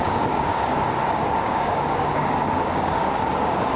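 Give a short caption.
Kyoto Municipal Subway Tozai Line 50 series train running steadily through the tunnel, heard from inside the car: an even roar of wheels on rail with a steady higher hum over it.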